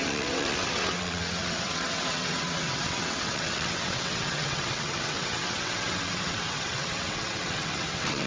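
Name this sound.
small engine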